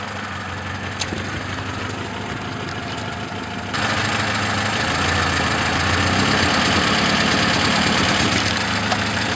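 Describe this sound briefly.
Car engine idling as the car creeps forward, heard at ground level beside a wheel.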